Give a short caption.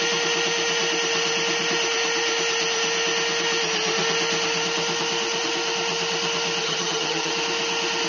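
Cordless drill running at a steady speed with an even whine, turning a 7/8-inch line boring bar whose tool bit is cutting the bore.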